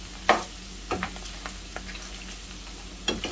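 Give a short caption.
Pieces of pork sizzling in oil in a frying pan while a metal spoon stirs them, scraping and knocking against the pan at irregular intervals.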